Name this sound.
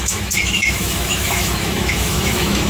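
metal pot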